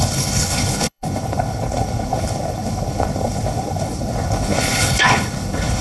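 Pot of chicken pasta soup at a rolling boil, a steady bubbling hiss, with a wooden spatula stirring it. A single sharp knock of the spatula against the pot comes about two-thirds of the way through.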